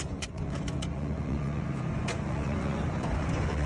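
Motor vehicle engine running close by, a steady low rumble. A few sharp crackling clicks in the first second and one about two seconds in come from crisp fried chicharrones being lifted with metal tongs.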